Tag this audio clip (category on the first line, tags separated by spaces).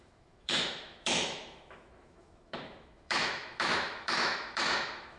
Soundscapes > Urban
hammer martello pietre rocks